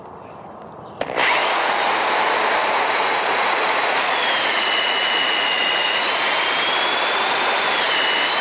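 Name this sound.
electric drill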